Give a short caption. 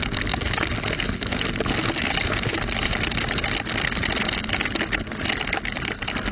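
Motorcycle riding at road speed in the rain: the engine's steady drone under a loud, even rush of wind and wet-road noise.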